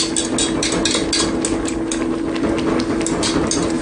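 Wire potato masher striking the bottom and sides of a stainless steel pot while mashing cooked tomatoes: irregular sharp metallic clicks, several a second. A steady low hum runs underneath.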